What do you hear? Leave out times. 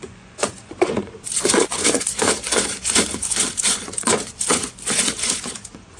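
Wrapped candies being dropped by hand into clear plastic fridge bins.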